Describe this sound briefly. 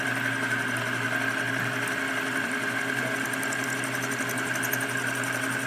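Metal lathe running, with a boring tool cutting inside a small metal part held in a four-jaw chuck.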